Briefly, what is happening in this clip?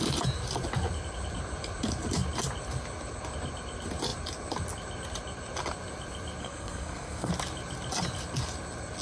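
Knife cutting vegetables on a chopping board: irregular taps and clicks of the blade.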